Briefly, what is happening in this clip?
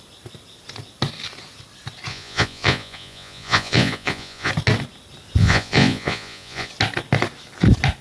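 Hand kneading whole-wheat flour dough in a plastic bowl: irregular soft squishes, slaps and taps of dough and fingers against the bowl.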